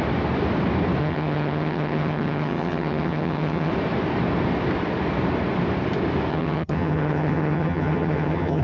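Steady engine and tyre noise inside a moving car's cabin. It breaks off for an instant about six and a half seconds in and resumes at the same level.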